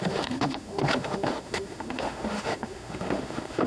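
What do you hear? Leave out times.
Plastic blister-pack toy packages being handled on a cardboard store display: rustling with a string of sharp clicks and taps.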